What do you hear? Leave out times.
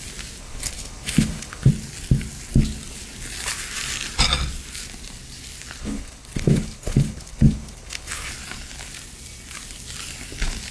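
Silicone spatula folding and scraping thick cake batter in a glass bowl: soft wet swishes and scrapes.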